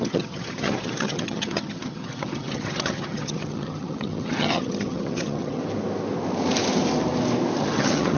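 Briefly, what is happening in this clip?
Irregular crackling and rustling of dry grass stems and handling noise close to the microphone, over a faint steady low hum.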